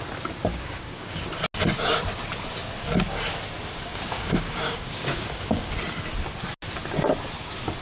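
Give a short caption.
Cleaver on a thick wooden chopping block slicing sausage.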